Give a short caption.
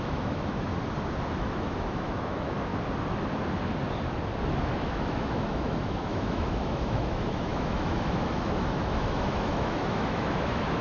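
Heavy surf from a rough sea breaking on the shore.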